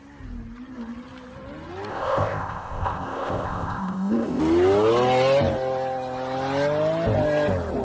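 Lamborghini V12 engine revving hard as the car accelerates on a snowy road. Its pitch wavers low at first, climbs steeply about three and a half seconds in, holds high with two brief sharp drops, and falls away near the end.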